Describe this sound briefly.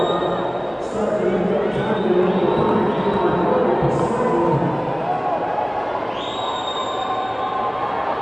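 Spectators at a swimming race cheering and shouting over one another in a steady, indistinct wash of voices.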